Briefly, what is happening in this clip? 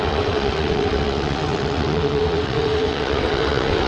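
Jet engines of four-engine airliners (a Boeing 747 and an Airbus A340) running at taxi power as the aircraft roll past close by: a steady whine over a low rumble.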